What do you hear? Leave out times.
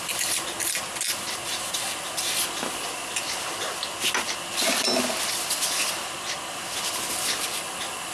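Small clicks, taps and rubbing from hands and small tools working concrete putty into the arm joint of a concrete statue. The sounds come scattered.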